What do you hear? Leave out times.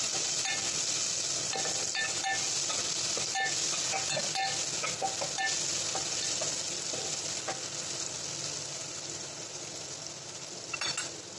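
Chopped onions sizzling in hot oil in a metal pot while a spoon stirs them, scraping and clinking against the pot.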